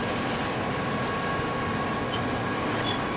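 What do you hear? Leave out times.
Double-stack container train's well cars rolling past close by: a steady rumble of steel wheels on rail.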